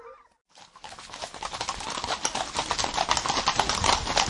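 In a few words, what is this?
horse hooves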